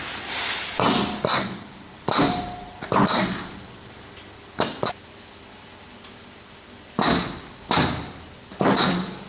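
Double-blade hamburger bun slicing machine working: about ten short, sharp hisses at uneven intervals, each dying away quickly, with a faint steady hum in the second half.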